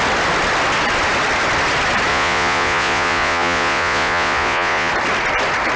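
Audience applauding steadily, the clapping beginning to thin out near the end.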